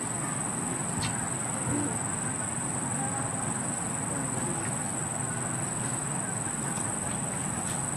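Continuous high-pitched drone of insects, with a few faint clicks over it.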